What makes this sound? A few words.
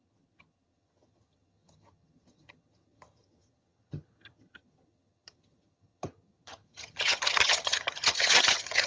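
card pack wrapper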